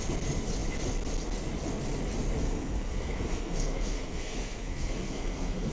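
Interior ride noise of an R179 subway car in motion: a loud, steady rumble of wheels on rail, with brief faint wheel squeals now and then.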